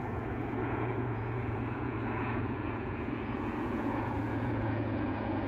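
Airplane engine droning overhead, a steady low hum with no change in pitch.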